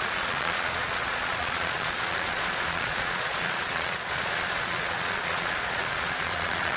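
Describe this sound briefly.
Heavy rain pouring down on a corrugated roof, a dense steady hiss with no let-up.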